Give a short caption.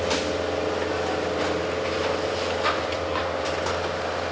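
Armoured water-cannon truck running steadily, its engine under a constant hiss of spraying water, with a few sharp pops.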